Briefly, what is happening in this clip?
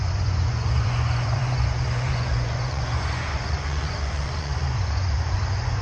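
Steady dawn chorus of crickets and other insects trilling.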